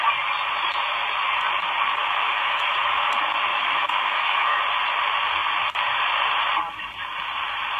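Shortwave receiver audio from a tablet: steady hiss of band noise on the 80-metre amateur band, limited to a narrow speech-width band, with a brief drop in the noise about six and a half seconds in as the tuning is swiped across the waterfall.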